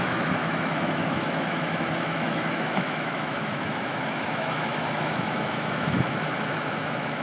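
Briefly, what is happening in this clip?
Steady road traffic noise with a truck engine running at a constant speed underneath.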